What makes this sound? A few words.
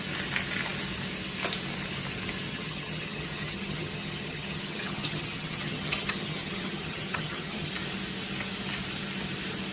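paper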